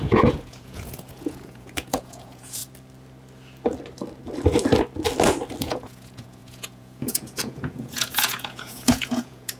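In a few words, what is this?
cling film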